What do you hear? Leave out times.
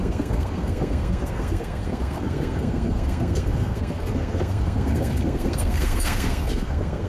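Car driving along: a steady low rumble of road and engine noise.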